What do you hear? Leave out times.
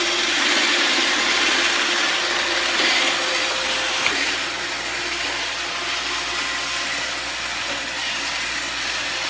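Robot vacuum cleaner running steadily, its motor and brushes making an even whirring hum as it drives over a tile floor.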